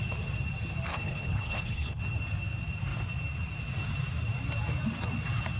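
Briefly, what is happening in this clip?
A steady high-pitched whine in two even tones over a constant low rumble.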